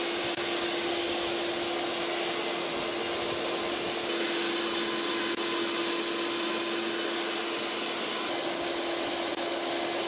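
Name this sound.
vacuum cleaner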